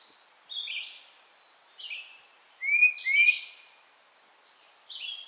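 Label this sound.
songbird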